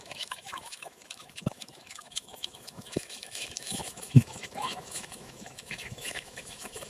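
Close-up eating sounds of a person chewing fried three-layer pork belly: scattered wet mouth clicks and smacks, with one louder low thump about halfway through.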